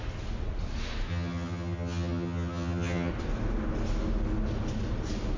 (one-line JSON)
{"title": "Grünau, Berlin - S-Bahn, station ambience", "date": "2014-03-30 14:30:00", "description": "S-Bahn station, Grünau near Berlin, station ambience, Sunday afternoon\n(SD702, DPA4060)", "latitude": "52.41", "longitude": "13.57", "altitude": "35", "timezone": "Europe/Berlin"}